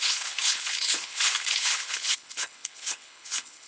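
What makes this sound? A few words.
fried insects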